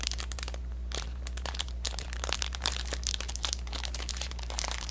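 Plastic wrapper crinkling and crackling in a person's hands, a run of small irregular crackles, over a steady low electrical hum.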